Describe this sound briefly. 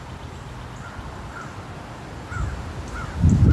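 A bird gives short, repeated chirping calls.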